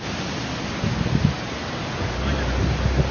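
Wind rushing over the microphone with ocean surf behind it; a low wind rumble grows stronger from about two seconds in.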